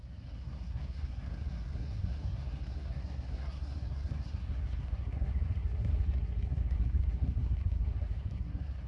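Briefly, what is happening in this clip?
1967 Porsche 912's 1.6-litre air-cooled flat-four engine idling through short open exhaust pipes, running well on freshly rebuilt carburettors.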